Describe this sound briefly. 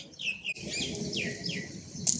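Small animal calls: many short, quick high chirps, with a few louder squeals that fall in pitch.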